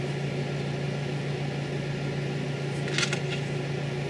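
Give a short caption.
A steady low hum, with a few light clicks and taps of small screws and a screwdriver being worked on an aluminium heatsink.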